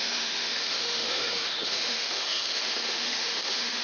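Handheld electric frother whisking instant coffee, sugar and water in a plastic tumbler, whipping it into a foam: a steady motor hum with the whisk's whirr, its pitch dipping briefly a little under two seconds in.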